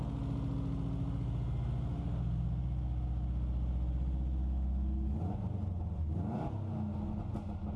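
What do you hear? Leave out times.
Freshly rebuilt Subaru GC8 flat-four boxer engine running.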